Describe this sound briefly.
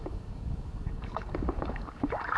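Water lapping and gurgling close to the microphone over a steady low rumble.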